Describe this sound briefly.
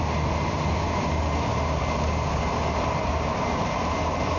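Steady city street traffic from a busy intersection: cars, a coach and trams running past.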